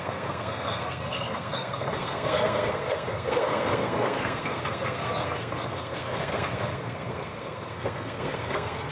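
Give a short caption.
Cat 329E hydraulic excavator working demolition: its diesel engine running steadily under load while the bucket tears into a concrete-block wall, with continual crunching and clattering of breaking block and rubble and a few short, high squeals.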